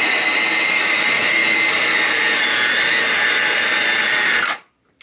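Electric hand mixer running with a steady high whine, beaters labouring in a thick cream cheese and butter mixture, then switched off with a click near the end. The motor is overloaded and running hot in the stiff batter.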